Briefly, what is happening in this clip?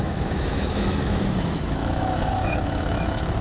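Small engine of a moving auto-rickshaw running, heard from on board along with road noise.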